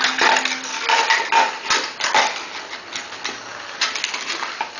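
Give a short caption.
Irregular clicks and taps from a small dog's claws and paws scrambling on a hardwood floor.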